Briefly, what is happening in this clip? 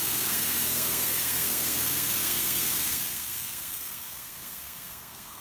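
Oasis Typhoon touchless car wash blasting high-pressure water spray over a car, a loud steady hiss over a low pump hum.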